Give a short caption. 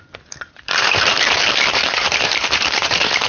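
A few sharp clinks of ice and metal as the cocktail shaker's two metal tins are closed over the ice.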